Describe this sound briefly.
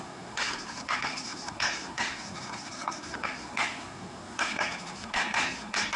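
Chalk writing on a chalkboard: a run of irregular sharp taps and short scratchy strokes as words are written.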